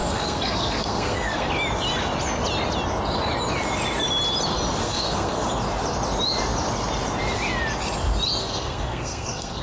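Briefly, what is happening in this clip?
Small birds chirping and singing, many short overlapping calls, over a steady background rush.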